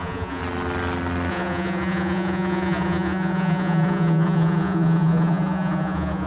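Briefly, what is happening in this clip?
Small propeller airplane flying low overhead.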